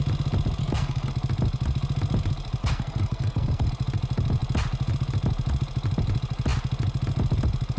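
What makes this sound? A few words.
motorcycle engine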